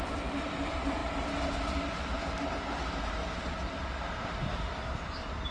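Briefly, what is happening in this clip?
A train running along the rails: a steady rumble of wheels on track.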